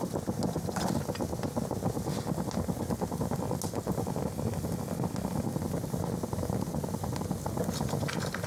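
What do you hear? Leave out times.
White canvas plimsolls burning in a fire, crackling with a dense run of small pops and a few sharper snaps.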